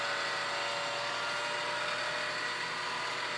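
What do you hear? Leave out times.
Clack WS1CI control valve's drive motor whining steadily as it moves the internal piston through the regeneration cycles.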